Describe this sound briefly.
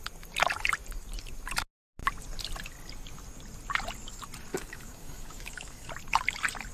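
Muddy water splashing and sloshing in short, irregular bursts.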